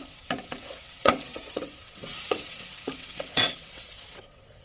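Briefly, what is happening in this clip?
Metal ladle scraping and clinking against a frying pan as food is stir-fried.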